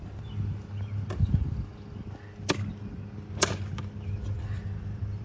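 A handful of short sharp clicks and knocks, about five, spaced irregularly, as a plastic pest guard dryer vent cage is handled and fastened with a cordless drill against vinyl siding, over a steady low hum.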